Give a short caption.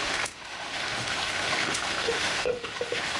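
Chicken frying in hot oil, a steady sizzle, with a few light clicks of metal tongs against a bowl and a blender cup.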